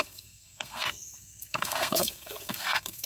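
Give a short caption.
A string of short splashes and knocks from a small wooden canoe (sampan) on the water, about eight in all.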